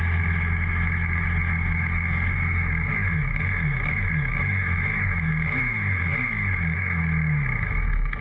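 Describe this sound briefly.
125cc grass-track motorcycle engine running, its revs rising and falling several times.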